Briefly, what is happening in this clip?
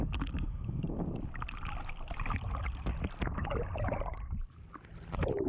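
Sea water sloshing and splashing over a camera held by a swimmer doing front crawl in ocean swell.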